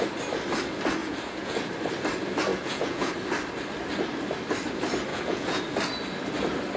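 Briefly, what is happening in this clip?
Railway wagons rolling past steadily, their wheels clattering continuously over the rail joints, with a few brief faint high squeaks.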